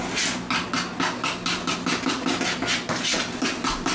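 A utensil beating cake batter by hand in a plastic mixing bowl: quick, rhythmic scraping strokes, about five a second.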